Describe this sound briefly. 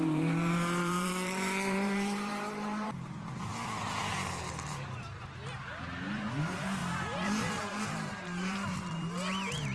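Small front-wheel-drive rally hatchbacks, a Renault Clio among them, accelerating hard up a hill-climb course, the engine note climbing through each gear and dropping back at every upshift. The sound comes in several separate passes that begin and end abruptly.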